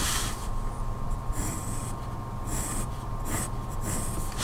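HB graphite pencil drawing lines on paper: faint, with several short separate strokes.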